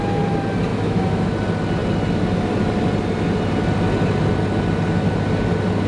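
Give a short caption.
Interior drone of a 1994 TMC RTS bus's Detroit Diesel Series 50 engine and Allison VR-731 automatic transmission under way, with a steady whine that drifts slightly up and down in pitch. The transmission's lock-up is not engaging, which gives the whine that the owner calls a "hybrid effect".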